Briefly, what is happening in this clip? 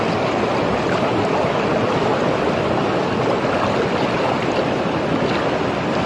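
Fast river water rushing over rocks, a steady, even wash of noise throughout.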